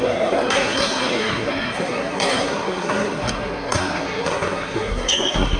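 Badminton rally: sharp clicks of rackets striking the shuttlecock, roughly one every second or so, with a brief squeak near the end.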